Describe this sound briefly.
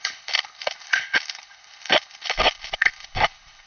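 Large knife chopping through chicken meat onto a cutting board.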